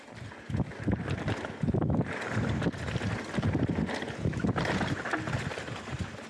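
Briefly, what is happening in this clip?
Wind buffeting the microphone of a camera on a Canyon Spectral 125 mountain bike descending a leaf-covered dirt trail at speed, mixed with the tyres rolling over the ground and the bike rattling over bumps. The noise comes in uneven gusts with scattered knocks.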